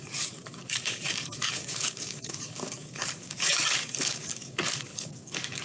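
Crinkling and rustling of a sheet of paper and gloved hands as small sticky clay pieces coated in gold leaf are pressed and gathered together, in irregular crackly bursts, loudest a little past the middle.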